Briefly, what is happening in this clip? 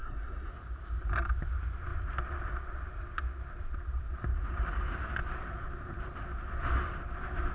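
Skis sliding and scraping over packed snow on a downhill run, with wind buffeting the microphone as a low rumble.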